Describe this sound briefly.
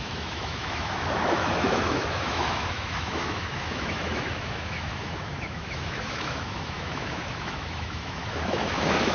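Small, gentle waves lapping at the edge of a shell-strewn beach.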